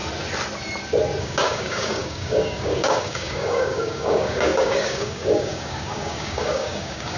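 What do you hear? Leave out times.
A metal spoon stirring chopped okra and sliced onion in a metal cooking pot.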